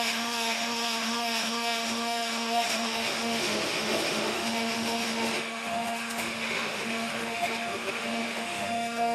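Electric stick blender running steadily in a glass bowl, blending eggs, sugar and grated carrot into cake batter: a steady motor hum, a little softer from about five and a half seconds in.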